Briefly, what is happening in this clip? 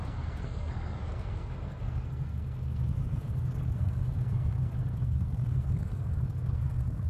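A low, steady engine drone with a deep hum.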